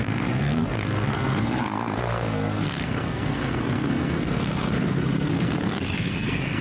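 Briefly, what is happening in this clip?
Motocross bike engines running hard at high revs, the pitch rising and falling as the bikes race.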